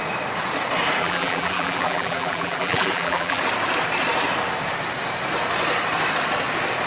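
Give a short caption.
Engine of a large early steel-wheeled tractor running steadily as the tractor moves slowly ahead.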